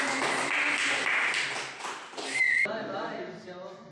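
Close hand clapping, about four claps a second, with voices and a short high whistle; it cuts off suddenly about three seconds in.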